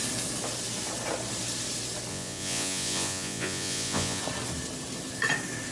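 Ground turkey patties sizzling steadily in a hot nonstick frying pan, with a few light clicks of a spatula against the pan.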